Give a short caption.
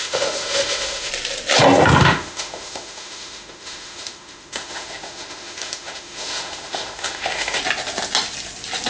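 Paper and cardboard of a cut-open aerial firework shell being handled and pulled apart: rustling, crinkling and small clicks.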